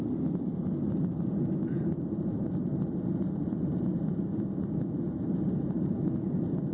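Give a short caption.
Steady low rush of jet engine and airflow noise heard inside a Boeing 737's cabin as it climbs out after takeoff.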